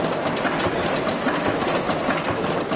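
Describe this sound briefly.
Vintage stationary engines running with a dense, steady mechanical clatter of firing strokes and valve gear.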